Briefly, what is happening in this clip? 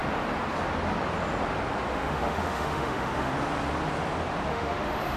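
Steady road traffic on an elevated expressway: an unbroken wash of tyre and engine noise from passing cars and trucks, with no single vehicle standing out.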